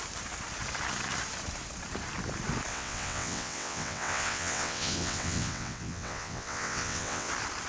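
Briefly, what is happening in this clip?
Wind buffeting the microphone of a skier on the move, with skis hissing and scraping over hard-packed groomed snow.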